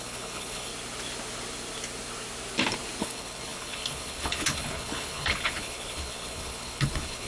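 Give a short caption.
Scattered clicks and knocks of a coaxial cable and its connectors being handled and hooked up.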